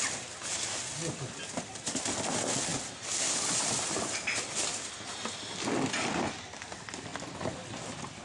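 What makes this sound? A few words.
straw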